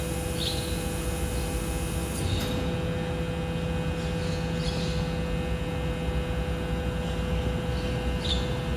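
BYD electric garbage truck standing and running, a steady electric hum and whine over a low rumble. A high hiss cuts off about two and a half seconds in, and there are a few short high chirps.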